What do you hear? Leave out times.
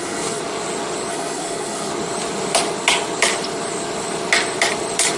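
Woodpecker pecking at wood.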